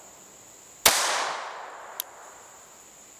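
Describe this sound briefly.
Armi Galesi .32 ACP blowback pocket pistol firing Prvi Partizan 71-grain FMJ rounds.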